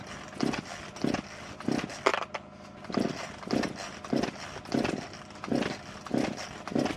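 Recoil starter of a Stihl two-stroke chainsaw being pulled over and over in quick succession, about a dozen pulls in a row, each giving a short whirring crank. The cold saw has stood unused for a long time and does not catch.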